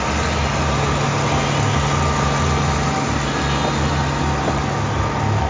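Case IH tractor's diesel engine running hard and steady under load while dragging a weighted tractor-pulling trailer down the track.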